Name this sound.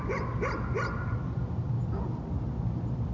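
dog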